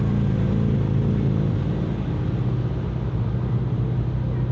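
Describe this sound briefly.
Porsche 718 Cayman GT4 RS's 4.0-litre naturally aspirated flat-six accelerating hard, its note climbing in pitch and dropping at each upshift several times.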